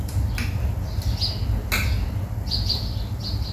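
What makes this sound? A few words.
birds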